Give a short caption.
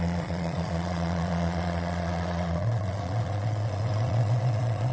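Vintage front-engine dragster's engine idling steadily.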